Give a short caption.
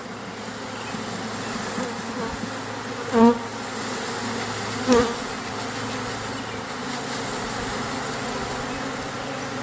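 Package of about 10,000 honeybees buzzing as they are shaken out of their cage into a hive box.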